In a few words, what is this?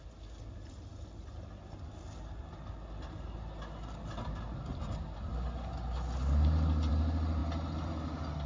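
wheel loader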